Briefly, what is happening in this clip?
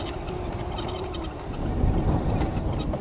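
Steady whine of an electric dirt bike's motor while riding over grass.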